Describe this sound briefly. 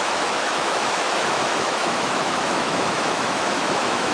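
Creek at flood stage rushing through rapids and a standing wave: a steady, loud rush of whitewater that does not let up.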